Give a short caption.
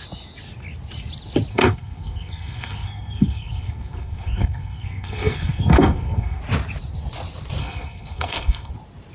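A few separate knocks and thumps on wooden floor framing lumber as it is walked over and handled.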